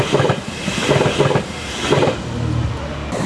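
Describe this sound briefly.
ICE high-speed train passing close by. Its hum swells as it approaches.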